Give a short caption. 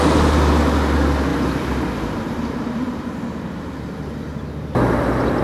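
A car drives past on the road.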